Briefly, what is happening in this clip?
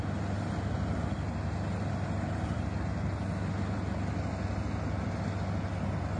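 A heavy machine's engine running steadily: an even low drone that holds the same pitch throughout.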